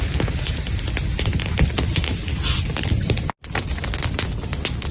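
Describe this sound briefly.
Wood campfire crackling, with frequent irregular sharp pops over a steady low rush.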